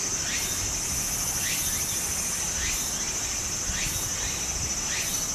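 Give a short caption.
Cicadas singing.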